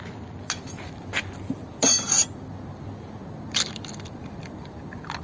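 Raw egg tapped with a knife blade and cracked open over a plastic bowl: a few sharp taps and clicks, with a louder crunch of the shell breaking about two seconds in and another click near four seconds.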